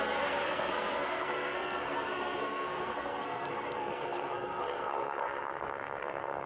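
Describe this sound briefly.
Aerolite 103 ultralight's engine and propeller droning in flight, slowly fading as it flies away, its pitch sliding down.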